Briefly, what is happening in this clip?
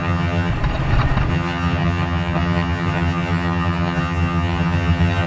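Steady running noise of a motor vehicle: an unbroken low rumble with faint, steady higher tones that does not change.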